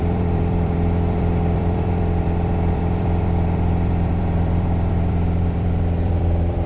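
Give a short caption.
Light aircraft's engine and propeller droning steadily at climb power, heard from inside the cabin. The low hum holds one even pitch throughout.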